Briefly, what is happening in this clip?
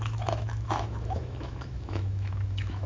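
Close-miked chewing and biting of a meal eaten by hand: many small wet mouth clicks as a person chews mouthfuls of rice and side dishes.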